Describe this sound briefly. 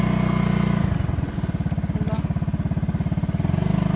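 Motorcycle engine running at low road speed with a rapid, even firing pulse.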